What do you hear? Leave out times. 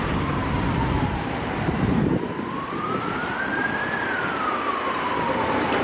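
Heavy road traffic passing close by, with cars, vans and lorries rumbling past.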